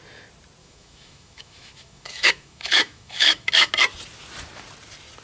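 Five short scraping strokes in quick succession, starting a little over two seconds in: masonry filler being scraped onto a concrete fence post.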